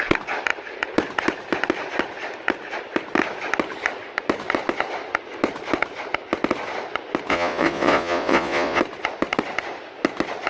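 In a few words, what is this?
firework cake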